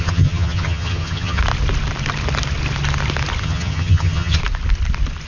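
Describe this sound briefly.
Steady rain falling on the water, the rain suit and the kayak, heard as many scattered sharp drop ticks over a low rumble. A few louder taps stand out.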